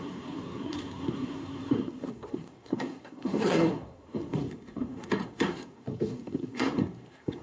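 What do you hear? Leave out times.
Knocks and clatter of plastic and sheet-metal panels as a washing machine's top cover is unscrewed and lifted off.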